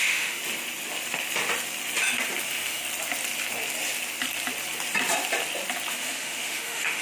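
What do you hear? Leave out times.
Marinated pork strips sizzling on an electric samgyupsal grill pan.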